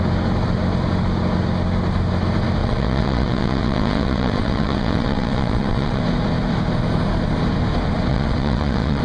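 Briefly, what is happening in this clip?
Cirrus SR22's 310 hp Continental IO-550 six-cylinder engine and propeller droning steadily, heard inside the cockpit on final approach.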